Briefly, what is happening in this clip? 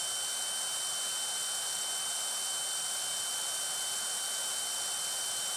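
Electric drill running steadily with a high whine as a small bit drills slowly into the steel case of a two-stroke motorcycle engine's crankshaft oil seal.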